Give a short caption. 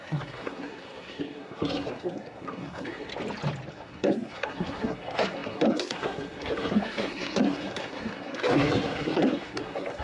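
Water slapping and lapping against the hull of a small aluminium boat.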